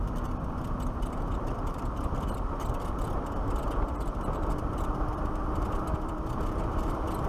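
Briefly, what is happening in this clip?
Wind rushing over the microphone and tyre noise on asphalt from a Black Tea Bonfire X electric motorcycle being ridden along at speed.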